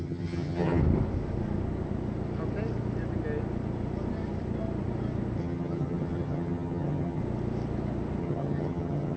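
The submarine's engine running with a steady low hum. About half a second in it rises in a brief loud surge as the boat goes into slow reverse, then runs on as a louder, steady low rumble.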